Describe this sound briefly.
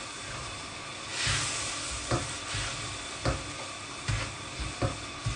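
Sugary orange sauce bubbling and sizzling in a nonstick wok as it reduces down to thicken.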